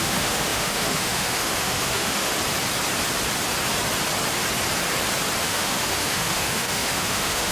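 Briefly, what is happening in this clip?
Steady, even rush of running water that starts abruptly.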